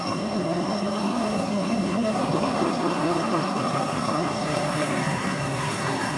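Distant engine drone that swells gradually and then eases off slowly, over a steady high-pitched whine.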